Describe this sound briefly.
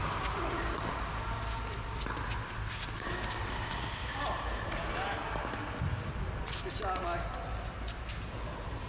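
Pickleball rally: an irregular series of sharp pops as paddles strike the hard plastic ball, along with the ball bouncing on the court, over a background of voices.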